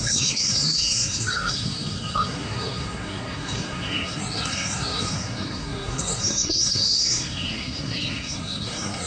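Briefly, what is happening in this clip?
Several songbirds chirping and singing in a busy chorus of short, high calls.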